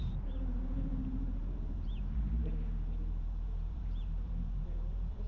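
A low, steady droning soundtrack with a deeper pulse swelling about every three seconds. Faint short high chirps sound about once a second over it.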